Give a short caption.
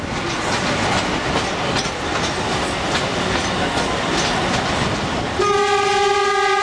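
Scenic railway train running along the narrow-gauge track with a steady rumble and rail clatter.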